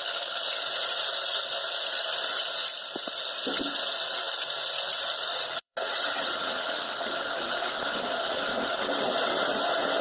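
Ground masala paste sizzling in hot oil in an aluminium pot, a steady hiss that cuts out for a moment about five and a half seconds in. Near the end a steel spoon stirs it.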